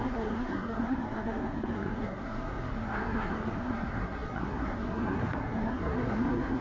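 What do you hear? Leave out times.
Motorcycle engines running steadily at road speed through an underpass, the rider's own Kawasaki Ninja ZX-10R inline-four among them, under a dense rush of wind and road noise.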